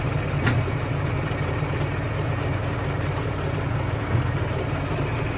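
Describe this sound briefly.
Tractor engine running.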